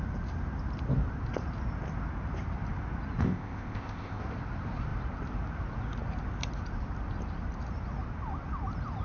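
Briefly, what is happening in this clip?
An emergency-vehicle siren.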